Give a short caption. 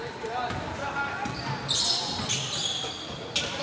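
Basketball being dribbled on a hardwood gym floor, with sneakers squeaking and players and spectators calling out indistinctly, all echoing in a large gymnasium.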